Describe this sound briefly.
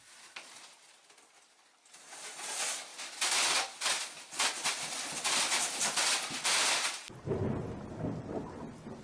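Rain and thunder, building to a loud downpour with crackling claps.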